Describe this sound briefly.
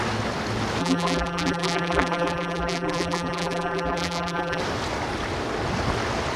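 Steady rushing water and surf, like a boat's wake churning through the sea, with a faint low hum underneath.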